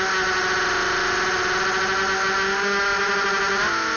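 Brushless motors and propellers of a 250-size FPV racing quadcopter whining steadily in flight, several tones together; near the end the pitch dips and wavers as the throttle changes.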